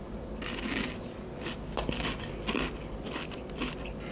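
Close-miked chewing of a Ferrero Raffaello coconut sweet, soft crunching with two sharper crunches about two and two and a half seconds in.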